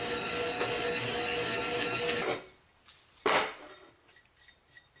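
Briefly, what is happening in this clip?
Bench drill press running and cutting a hole through a metal plate.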